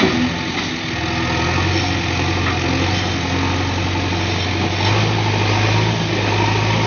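Backhoe loader's diesel engine running steadily, growing louder and deeper about five seconds in. A single sharp knock comes just after the start.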